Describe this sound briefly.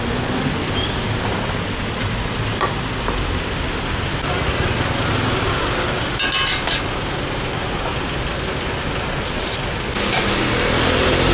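Steady roadside traffic rumble, with occasional metallic clinks and oil being poured from a plastic pouch onto a flat steel roti griddle.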